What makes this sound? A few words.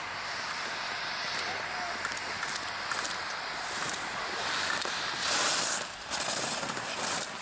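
skis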